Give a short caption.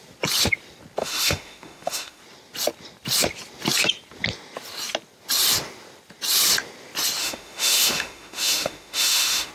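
Long-handled broom sweeping sawdust off a freshly sawn wood slab.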